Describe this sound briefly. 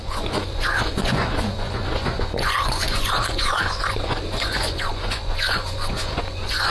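Chunks of freezer frost being bitten and chewed: a continuous run of crisp crunches and crackles.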